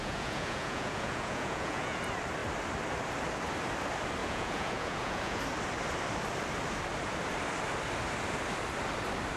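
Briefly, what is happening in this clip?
Steady rush of wind and breaking sea surf, an even loud noise that hardly changes.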